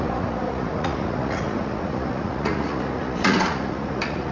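A metal slotted spoon clicking against a dumpling steamer pot and its perforated tray as dumplings are lifted out, with a few light clicks and one louder clatter about three and a half seconds in. A steady kitchen hum runs underneath.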